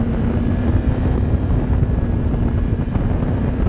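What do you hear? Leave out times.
BMW S1000RR's inline-four engine running at speed under heavy wind rush.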